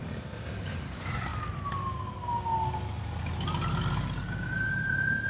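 A siren wailing, one slow tone that falls in pitch, then rises again and holds high, over the steady low rumble of vehicle engines.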